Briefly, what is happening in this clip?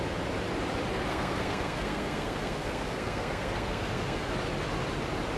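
Steady noise of a bus idling close by: a low engine hum under a broad hiss, with no clear changes.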